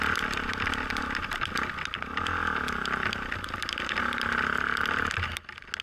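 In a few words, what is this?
motorcycle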